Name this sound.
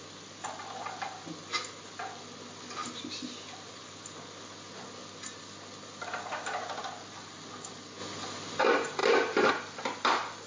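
hand blender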